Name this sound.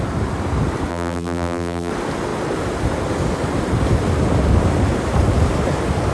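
stream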